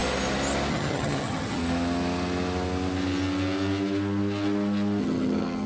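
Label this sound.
turboprop engine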